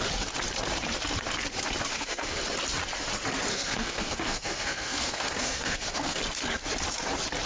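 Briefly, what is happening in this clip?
Banshee mountain bike clattering down a rough dirt and rock trail at speed: tyres crunching over dirt and stones, with a rapid, irregular run of knocks and rattles from the bike over bumps.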